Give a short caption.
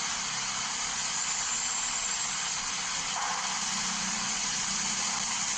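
Steady rushing hiss of air from electric fans running in a large hall.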